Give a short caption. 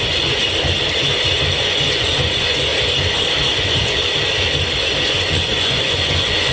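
Belt-driven line-shaft machinery running under steam power.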